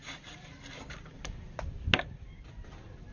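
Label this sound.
rooster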